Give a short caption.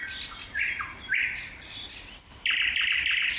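Several songbirds singing in a forest.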